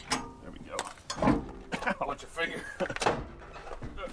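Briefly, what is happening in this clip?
Irregular metal clanks, knocks and clinks of steel trailer-hitch parts being handled: a wrench on the truck's hitch receiver and steel drop ball mounts knocked together.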